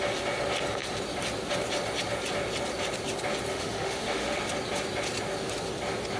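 Mack dump truck's diesel engine idling steadily, with a light clatter.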